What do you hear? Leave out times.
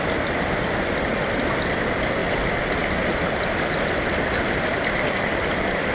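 Small forest stream flowing steadily, a continuous rush of running water.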